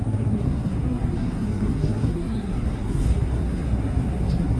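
Steady outdoor road ambience: a low, even rumble of distant traffic.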